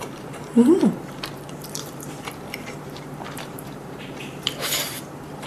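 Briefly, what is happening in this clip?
Close-miked eating of jjajangmyeon noodles.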